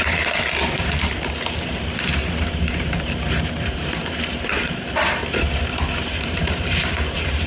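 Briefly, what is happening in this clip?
Air-fried, toasted cornstarch chunk being broken and crumbled between the fingers.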